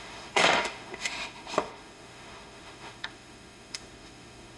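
Metal tools clicking against a John Deere MC's cylinder head as stuck valve keepers are pried apart with a screwdriver and picked out with a small magnet. A loud sharp clack about half a second in rings briefly, a second clack follows about a second later, then a few light ticks over a faint steady hum.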